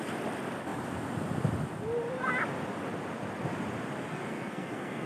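Fast-flowing floodwater of a swollen river rushing steadily.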